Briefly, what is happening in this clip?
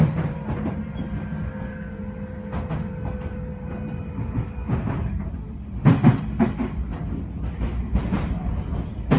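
Odakyu 3000 series electric train running, heard from inside the passenger car.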